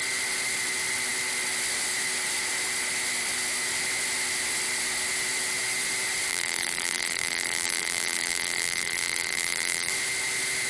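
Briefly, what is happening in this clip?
Radio-controlled model airplane's motor and propeller running steadily in flight, heard from an onboard camera with wind rushing over the airframe. A constant high whine holds level throughout, over a steady rushing noise.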